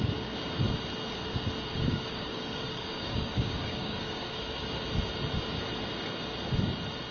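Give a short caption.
Steady electrical hum and hiss of a camcorder's own recording noise.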